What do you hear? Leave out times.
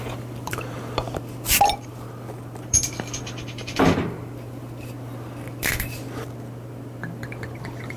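Metal spoon clinking and scraping against a ceramic bowl during eating, with chewing between scattered sharp clicks.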